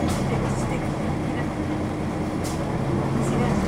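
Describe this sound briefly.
Inside a 1992 Nissan Diesel U-UA440LSN city bus under way: the diesel engine running with steady road noise in the cabin.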